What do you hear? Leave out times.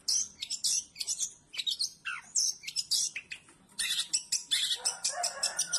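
Long-tailed shrike (cendet) singing in full voice: a fast run of sharp high chirps and trills, broken by short lower-pitched phrases copied from other birds.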